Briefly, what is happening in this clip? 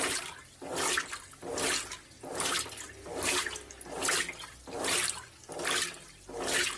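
Mueller Energy 8 kg top-load washing machine agitating a load of whites at a low water level.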